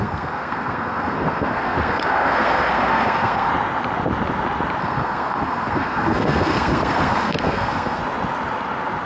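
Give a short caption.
Wind buffeting the camera's microphone while it moves along a street, with cars passing.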